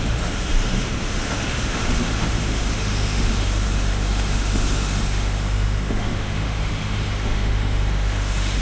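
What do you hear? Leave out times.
A hammer driving plastic cap nails into roofing underlayment.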